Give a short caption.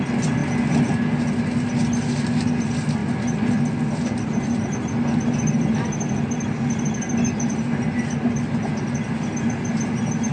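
Steady running noise of a passenger train heard from inside the carriage: a constant low hum with a faint, high-pitched chirping squeak running through it.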